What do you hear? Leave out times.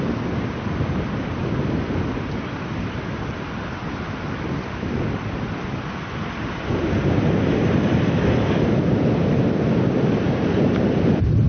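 Wind buffeting a camcorder microphone outdoors: a steady low rumble with hiss.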